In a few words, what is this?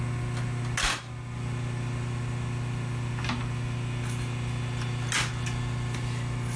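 tool handling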